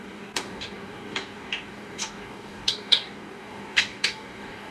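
Sharp, scattered clicks and taps of kitchen prep work, such as a knife or utensils on a cutting board and counter. There are about nine of them, some in quick pairs.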